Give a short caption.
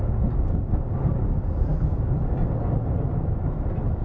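Running noise of a Keio 8000 series electric train at speed, heard inside the car: a steady rumble of wheels on rail with a few faint clicks.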